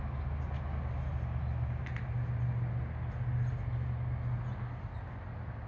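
A low, steady engine rumble with a deep even hum that swells through the middle and eases off near the end, like a vehicle or machine running at a distance. A faint short high chirp comes about two seconds in.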